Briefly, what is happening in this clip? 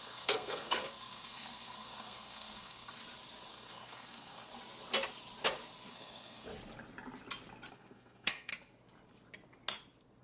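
Metal knife and fork clinking and scraping against a stainless steel pot as cooked pulled pork is cut up, in scattered sharp clinks.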